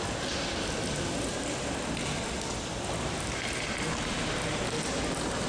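Lambada (rain-curtain) fountain: many thin streams of water falling from height into its round pool, a steady, even splashing.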